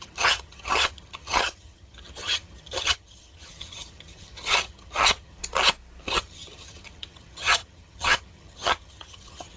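Short, crisp snips of a small hand-held paper tool cutting into postcard card stock: about a dozen separate cuts at uneven intervals, several in quick succession around the middle.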